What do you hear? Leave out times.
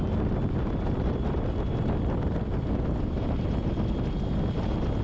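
Biplane engine running as the plane taxis, heard through a tail-mounted camera, with propeller wash blowing steadily across the microphone.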